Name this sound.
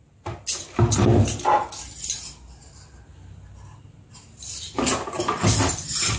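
dough kneading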